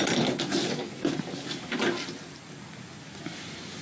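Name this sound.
knocks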